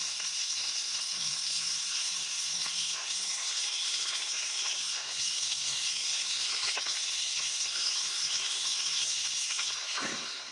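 Angle grinder grinding the steel of a CNG cylinder at its welded seams, with a steady hiss and whine of the disc on metal. It breaks off briefly near the end, then starts again.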